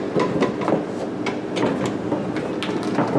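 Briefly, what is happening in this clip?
Hands pressing a new rubber door gasket into the groove around a dishwasher tub's opening.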